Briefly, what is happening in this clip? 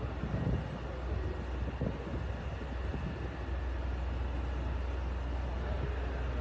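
Fire engine's engine running steadily nearby, a constant low drone.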